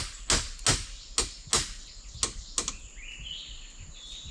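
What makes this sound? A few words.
chopping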